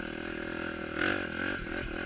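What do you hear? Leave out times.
Dirt bike engine revving up and down under load on a trail ride.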